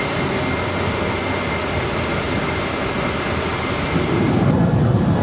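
Steady rushing noise of jet aircraft engines, with a heavier low rumble coming in about four seconds in.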